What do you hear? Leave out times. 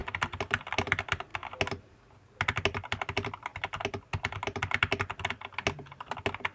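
Typing on a Tom680 mechanical keyboard with lubed Gateron Black linear switches, lubed stock stabilizers, an acrylic plate, tape and foam mods, and dye-sub PBT Cherry-profile 2048 keycaps: a steady stream of keystrokes with a few brief pauses.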